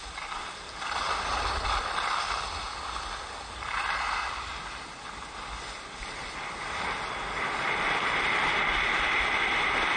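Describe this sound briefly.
Skis hissing and scraping over packed snow.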